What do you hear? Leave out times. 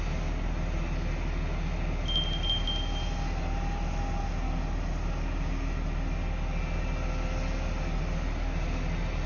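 Diesel engine of a Volvo EC950E crawler excavator running under load as it digs and loads a haul truck: a steady low drone whose tones shift as the machine works.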